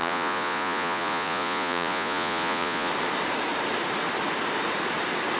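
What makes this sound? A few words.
hiss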